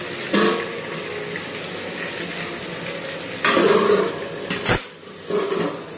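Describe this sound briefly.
Steel spatula scraping and clanking against a stainless steel kadai while stirring vegetables frying in oil, with a steady sizzle underneath.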